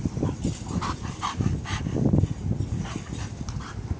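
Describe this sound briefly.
French bulldog puppies making low, irregular noises as they play close to the microphone.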